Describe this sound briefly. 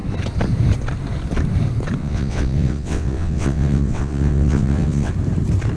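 Wind buffeting the microphone in a steady low rumble.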